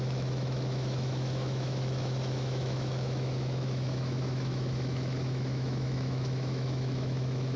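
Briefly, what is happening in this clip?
Cessna 185 amphibian's six-cylinder piston engine and propeller running at steady climb power, heard from inside the cabin: a loud, even drone with a strong low propeller hum.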